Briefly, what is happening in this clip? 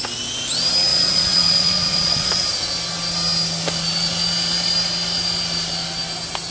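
KY202 Black Bee mini RC helicopter's electric rotor motors spinning up.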